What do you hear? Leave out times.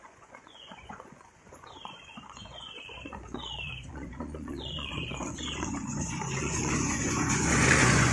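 Rain dripping and pattering on a wet lane, with scattered drops.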